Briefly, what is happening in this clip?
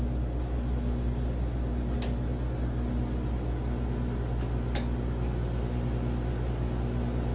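Steady mechanical hum of a Siemens Dimension EXL 200 clinical chemistry analyzer in standby.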